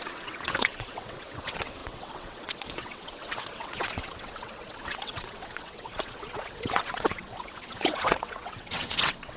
En descendant le Riou, les pieds dans l'eau
Provence-Alpes-Côte dAzur, France métropolitaine, France, 19 July 2020, ~18:00